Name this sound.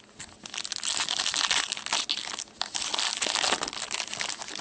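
foil wrapper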